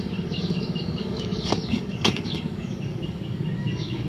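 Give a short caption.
Two roosters fighting.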